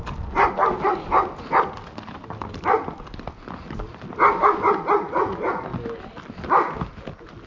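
A dog barking repeatedly, in quick runs of several short barks with single barks between.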